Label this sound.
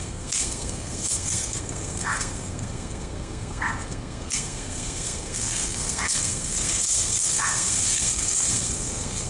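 pruning shears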